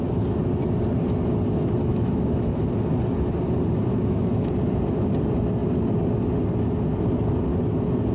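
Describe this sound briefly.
Jet airliner cabin noise on the descent to landing: a steady, even roar of engines and airflow heard from a seat by the wing, with a steady hum running under it.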